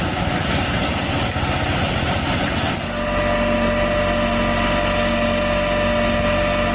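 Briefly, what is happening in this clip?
Fire service aerial platform truck's engine running steadily at idle.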